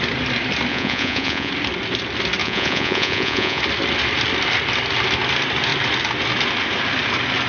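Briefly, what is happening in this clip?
OO gauge model train running on the track: a steady rumble with fine rapid clatter from the wheels on the rails.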